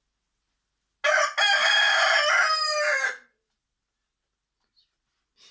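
A rooster crows once, about a second in: a short first note, then a long drawn-out call that falls in pitch at the end.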